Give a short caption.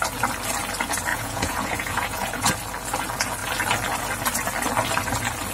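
A black slotted ladle scooping and stirring thick, chunky red stew in a frying pan: faint wet sloshing and bubbling, with small irregular clicks of the ladle against the pan.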